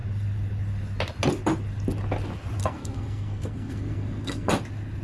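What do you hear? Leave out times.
Metal hand tools and parts clicking and clinking as an angle grinder armature is taken apart by hand: a bearing puller and a screwdriver working at the armature's bearing and fan.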